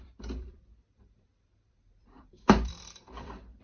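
Metal handling sounds from a drill stand being adjusted: a soft knock and rub, then, a little before three seconds in, a sharp knock followed by scraping.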